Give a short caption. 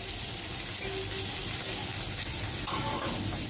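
Sliced onions sizzling as they fry in hot oil in a kadai, with a metal spatula stirring them and clicking against the pan now and then.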